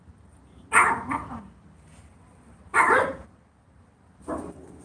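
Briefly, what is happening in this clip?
German Shorthaired Pointer barking.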